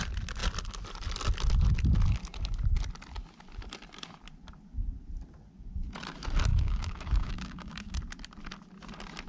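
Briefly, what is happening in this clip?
Zip-lock plastic bag crinkling and rustling as it is handled and sausages are drawn out of it. The crinkling comes in several separate spells, with a few low thumps among them.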